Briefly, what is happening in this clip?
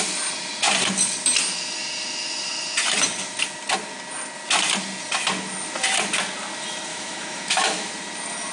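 CNC wire bending machine with an automatic loading and pick-up system running its cycle: a steady whine runs under many sharp clicks and clunks in uneven clusters as the clamps, grippers and bending head move.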